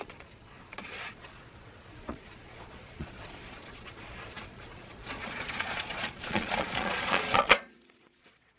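Packaging being handled by hand: cardboard, styrofoam and a plastic-wrapped manual rustling and scraping, with scattered clicks. It grows louder in the second half and stops abruptly about a second before the end.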